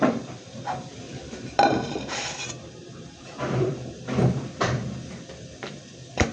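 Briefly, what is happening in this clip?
Metal cookware clattering on a gas stove as a kadhai and utensils are moved about.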